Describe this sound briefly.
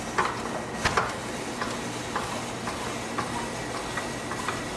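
Hand-cranked plastic spiralizer cutting a zucchini into noodles: an irregular run of clicks and slicing sounds as the crank turns and the blade shaves the vegetable, over a steady hiss.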